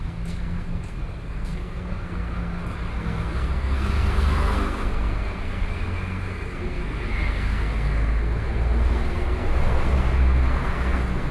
Tianjin St., Zhongzheng Dist. - walking in the Street
soundwalk, Traffic Sound, from Chang'an E. Rd. to Nanjing E. Rd., Binaural recordings, Zoom H4n+ Soundman OKM II